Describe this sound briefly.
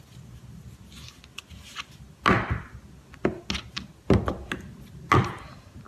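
Scattered knocks and taps from a small plastic rolling pin and hands working flower paste on a plastic cutting mat laid on a steel table.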